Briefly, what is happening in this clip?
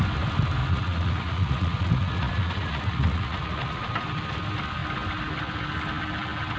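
Sendaren hummer on a high-flying sowangan kite droning steadily.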